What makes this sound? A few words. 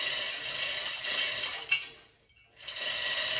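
chain hoist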